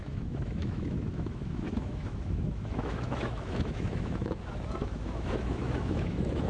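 Lexus LX570's V8 engine running under load as it crawls up a loose-rock hill, with tyres crunching and knocking over rocks. Heavy wind rumble on the microphone.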